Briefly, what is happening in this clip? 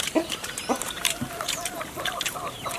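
Chickens clucking, with scattered high chirps and many short sharp ticks.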